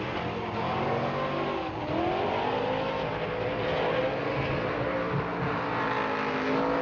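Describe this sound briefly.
Drift cars' engines revving hard, their pitch repeatedly sweeping up and down as the throttle is worked, over the screech and hiss of spinning tyres.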